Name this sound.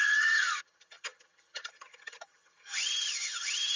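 power sander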